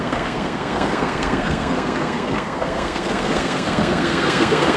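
Sea waves washing against the shore, with wind buffeting the microphone, a steady noisy rush.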